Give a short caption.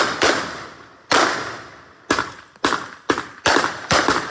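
Consumer fireworks going off at close range, a multi-shot cake firing.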